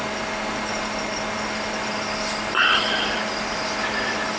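Hot-air rework heat gun blowing with a steady hiss while a new IC is reflowed onto the logic board. A brief sharp sound comes about two and a half seconds in.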